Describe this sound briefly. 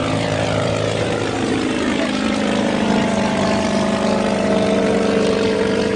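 Small propeller-driven Hummel Ultracruiser ultralight flying overhead just after takeoff, its engine and propeller running at power.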